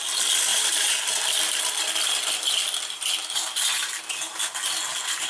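A pack of Disney Pixar Cars Micro Drifters, tiny toy cars that roll on a ball bearing, clattering together as they run down a plastic gravity race track and are steered round its outside lane by the bumper. A steady, dense rattle of many small clicks.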